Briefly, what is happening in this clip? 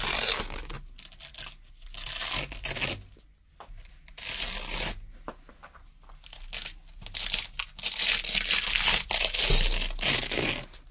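Small strips of hook-and-loop (Velcro) tape being peeled off a Velcro-covered board.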